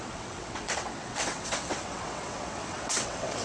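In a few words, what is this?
cat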